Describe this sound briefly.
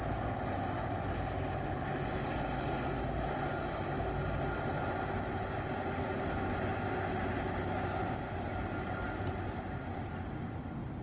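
Jet aircraft engines running steadily at low, taxiing power: a continuous roar with several high whining tones.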